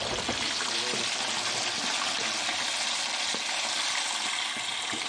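Pieces of striped bass deep-frying in a pan of hot oil: a loud, dense sizzle and bubbling that surges at the start as a piece is lowered into the oil with tongs.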